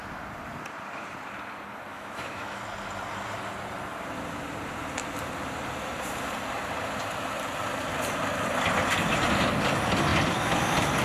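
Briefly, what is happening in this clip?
A road vehicle passing by.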